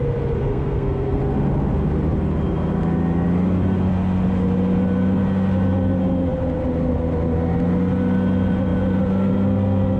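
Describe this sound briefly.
Polaris snowmobile engine running steadily under way.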